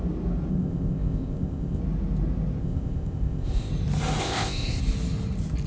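Steady low rumble of room background noise, with a brief rustle about four seconds in.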